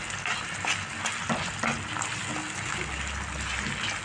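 Fava beans and onion cooking in a nonstick frying pan with a steady sizzle while a wooden spoon stirs them. The spoon knocks and scrapes sharply against the pan several times in the first two seconds.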